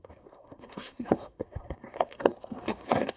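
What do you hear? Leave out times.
Plastic shrink wrap crinkling and tearing as trading-card boxes are unwrapped, with cardboard boxes and foil card packs handled and set down in irregular bursts of rustles and clicks and a couple of short pauses.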